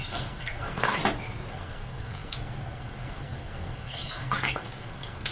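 Water splashing lightly in a plastic basin as a hand dips into it, in a few short bursts.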